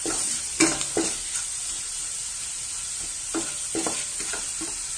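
Onions with garlic-chilli paste sizzling in oil in a nonstick frying pan, stirred with a spatula that scrapes the pan in short strokes: a couple about a second in, and several more between three and a half and four and a half seconds in. The paste is being fried until it cooks a little.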